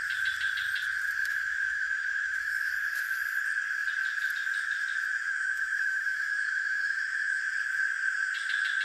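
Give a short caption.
Night insect chorus: a continuous high, steady drone.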